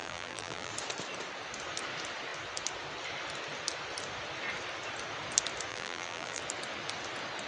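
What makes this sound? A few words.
ambience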